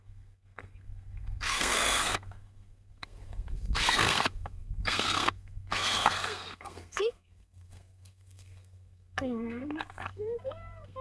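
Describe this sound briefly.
Cordless drill driving screws into a wooden board.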